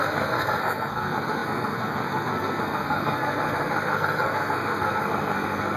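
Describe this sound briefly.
Ford F-250 Super Duty's Power Stroke V8 turbo-diesel idling steadily, heard through its dual-tip exhaust.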